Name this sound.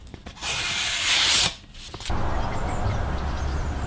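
hand sanding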